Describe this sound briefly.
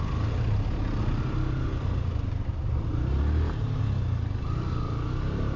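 Motorcycle engine running at low speed through slow traffic, its pitch rising and falling with the throttle, over steady road noise.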